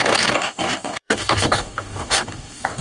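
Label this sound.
bamboo handling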